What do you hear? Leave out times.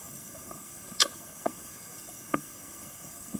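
Underwater audio from a submerged camera.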